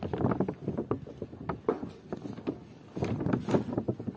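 Irregular rustling and knocking from a handheld phone being carried while walking, its body rubbing and bumping against clothing, in two busy spells.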